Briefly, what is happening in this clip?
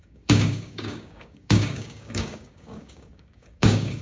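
Mini basketballs being shot at a Pop-A-Shot arcade basketball game.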